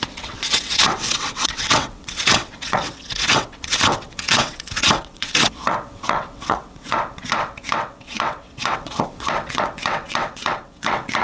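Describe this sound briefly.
Chef's knife slicing button mushrooms on a wooden cutting board.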